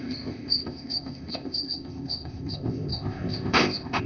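Metal parts knocking and clinking on the steel bed of a hand screw press as a jig is set by hand, with a louder clatter near the end. A cricket chirps steadily, about two to three chirps a second, over a low hum.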